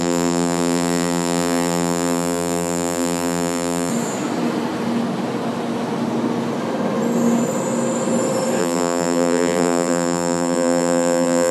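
700 Series Shinkansen bullet train rolling slowly past along the platform as it pulls in, a steady rolling rumble with thin, steady whining tones over it.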